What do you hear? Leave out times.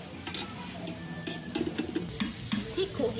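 Pork pieces sizzling on a hot iron griddle plate, a steady hiss, with metal tongs clicking and scraping against the plate as the meat is turned.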